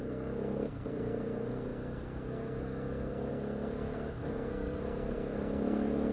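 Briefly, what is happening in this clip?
Husqvarna 701 supermoto's single-cylinder engine running while the bike is ridden.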